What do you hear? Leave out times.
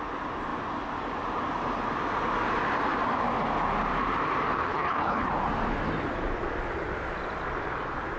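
Two Class 97/3 diesel locomotives (rebuilt Class 37s) running under power in multiple, their English Electric V12 engines drumming as the train approaches.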